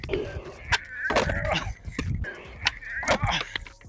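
Skateboard on concrete during a 360 flip attempt: the tail pops and the board knocks down on the ground several times, with wheels rolling in between. The attempt is missed and the board ends up tipped on its edge.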